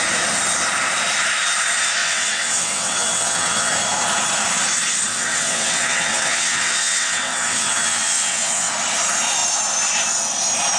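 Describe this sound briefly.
CF-18 Hornet's twin F404 jet engines running with a high turbine whine that wavers in pitch as the jet taxis.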